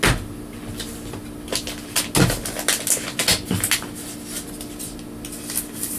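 A few sharp clicks and taps of hard plastic trading-card toploaders being handled and set down, the loudest about half a second in, over a faint steady hum.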